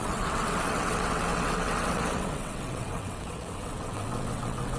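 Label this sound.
bus engine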